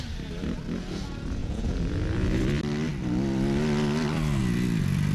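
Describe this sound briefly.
Enduro dirt-bike engines revving hard as riders accelerate past one after another, the engine note climbing and dropping with each throttle blip and gear change.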